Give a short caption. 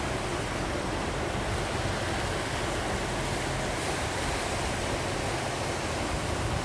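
Steady roar of ocean surf breaking on the shore.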